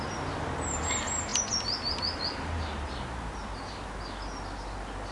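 A songbird singing a short run of high chirps that step down in pitch, about half a second in, over faint steady outdoor background noise.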